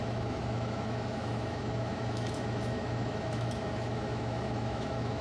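Steady low hum with a hiss underneath, and a few faint light clicks a little before halfway through from small metal parts, nuts and copper bus bars, being handled on the battery cells.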